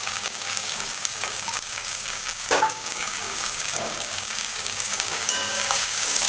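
Sliced onion and green chilli sizzling in hot mustard oil in a kadai, a steady hiss, with a single sharp tap a little over two seconds in.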